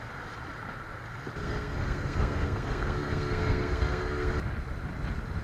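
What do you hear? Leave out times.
Boat motor running steadily with the rush of wind and water across the camera's microphone.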